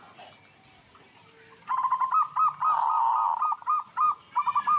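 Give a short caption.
Zebra dove cooing: repeated phrases, each a quick run of short staccato notes ending in a longer rounded coo.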